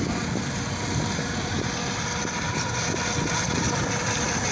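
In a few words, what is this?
boat engine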